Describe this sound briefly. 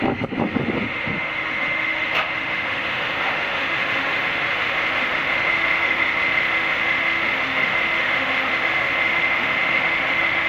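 Caterpillar diesel engine of a 1997 Ford 9500 boom truck running steadily at idle while the crane is worked, with a steady high-pitched whine over the engine sound.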